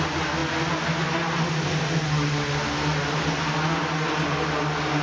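Homebuilt quadcopter's four brushless motors and propellers whirring steadily as it hovers, a constant buzzing drone with a low hum.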